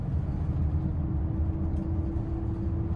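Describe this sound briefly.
Hino Rainbow II medium-size bus with automatic transmission on the move, heard from the front of its cabin: a steady engine drone and road rumble, its tone drifting slowly with speed.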